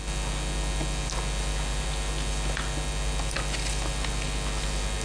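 Steady electrical mains hum, with a few faint clicks, the clearest about three seconds in.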